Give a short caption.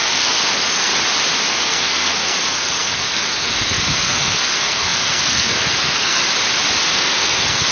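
Heavy rain pouring steadily, a dense hiss of drops on roofs, street and trees.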